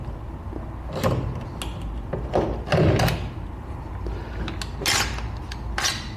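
Scattered metallic clicks and knocks from a Zbroyar Z15 AR-15 rifle being field-stripped: the upper receiver is swung off the lower, then set down and worked to draw out the bolt carrier group. The clicks come singly, about seven in all, the loudest about two and a half and four and a half seconds in.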